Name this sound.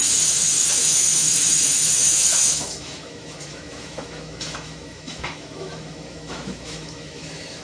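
water tap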